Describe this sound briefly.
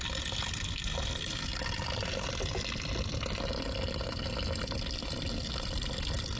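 Water running from an outdoor tap in a thin stream, splashing into a concrete basin over a metal drain grate.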